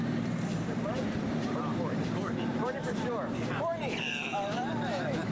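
Distant, overlapping voices over a steady low motor hum.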